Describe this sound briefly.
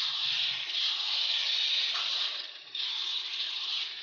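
A spatula scraping and stirring duck pieces around a metal wok.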